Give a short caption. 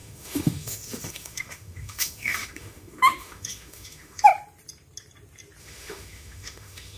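Baby monkeys drinking from milk bottles: a few short, quiet squeaks spread apart, some falling in pitch.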